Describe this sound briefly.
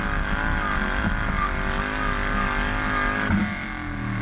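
Modified garden tractor's engine running at high revs through open twin stacks while it pulls a weight sled.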